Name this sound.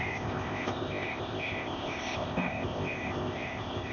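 backhoe loader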